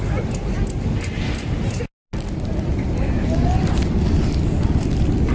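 Steady low rumble of a busy metro station, with scattered voices of people around. The sound cuts out for a moment about one and a half seconds in, then the same rumble carries on.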